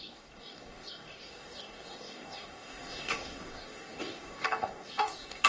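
Outdoor garden ambience with small birds chirping repeatedly over a faint steady background, and a few louder short sounds about four and a half seconds in.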